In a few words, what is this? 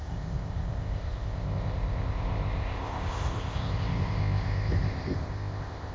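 vehicle engine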